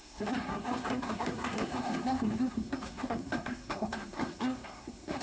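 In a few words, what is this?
packing sheet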